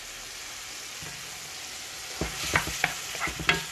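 Shrimp sizzling in a frying pan, a steady hiss. About halfway through, a wooden spoon starts stirring them, knocking and scraping against the pan about three times a second.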